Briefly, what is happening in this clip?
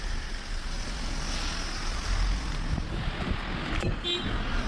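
Road traffic on a street.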